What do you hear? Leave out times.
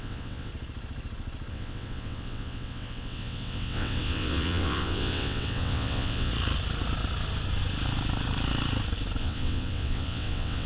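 Tao Tao TBR7 dirt bike's single-cylinder engine idling.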